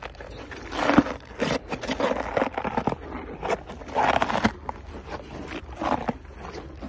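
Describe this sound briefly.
Hippopotamus chewing cabbage and other vegetables.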